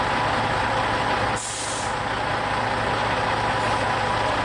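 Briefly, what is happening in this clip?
Logging truck's diesel engine running steadily under way.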